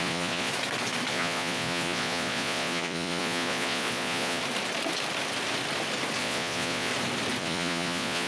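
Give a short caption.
Heavy rainstorm with large raindrops: steady rain dotted with sharp ticks of single drops.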